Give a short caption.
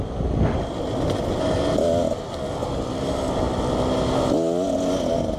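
Beta Xtrainer dirt bike's two-stroke engine being ridden along a trail, its pitch rising and falling over and over as the throttle is opened and closed.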